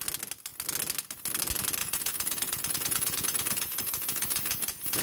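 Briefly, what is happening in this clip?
Pneumatic impact wrench in reverse, hammering rapidly as it spins an outer tie rod end off the inner tie rod.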